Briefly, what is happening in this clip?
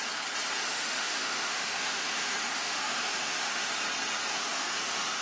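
Truck-mounted borewell drilling rig running under load: a steady, loud rush of compressed air blasting water and rock slurry up out of the borehole around the drill rod, over the rig's machinery.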